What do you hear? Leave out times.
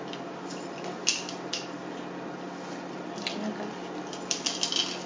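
Kitchen knife slicing down through a peeled pineapple and knocking on a plastic cutting board.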